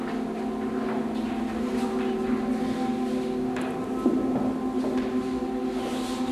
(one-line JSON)
{"title": "Mitte, Kassel, Deutschland - Kassel, old station, north wing, d13, media installation", "date": "2012-09-12 15:30:00", "description": "At the documenta 13 exhibition in one of the buildings at the norther wings of the old station. The sound of a media installation by Haris Epamininoda and Daniel Gustav Cramer. Also to be heard the steps of visitors and silent talking.\nsoundmap d - social ambiences, art places and topographic field recordings", "latitude": "51.32", "longitude": "9.49", "altitude": "182", "timezone": "Europe/Berlin"}